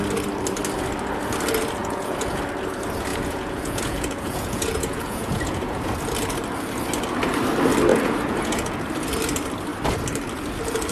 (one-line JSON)
{"title": "Upper Mount Royal, Calgary, AB, Canada - Riding My Rusty Bike To the Store and Back", "date": "2014-04-07 11:47:00", "description": "For this recording, I mounted an H4N onto my bike and pressed the red button. This recording was part of the Sonic Terrain World Listening Day 2014 Compilation [STR 015].", "latitude": "51.03", "longitude": "-114.10", "altitude": "1092", "timezone": "America/Edmonton"}